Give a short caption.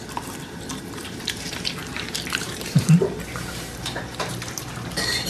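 Small dogs eating from stainless-steel bowls: scattered faint clinks and knocks of snout and food against the metal bowl.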